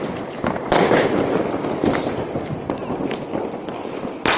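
New Year's Eve firecrackers and fireworks going off. There is one loud bang about a second in, scattered smaller pops, and a quick cluster of bangs near the end.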